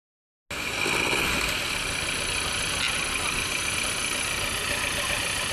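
A motor vehicle running steadily, a continuous engine and road rumble. It starts after a half-second gap of silence just after the start and swells slightly about a second later.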